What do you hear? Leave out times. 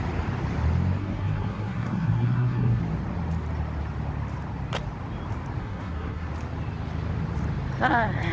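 Street traffic: cars passing on the road, with wind rumbling on the phone's microphone.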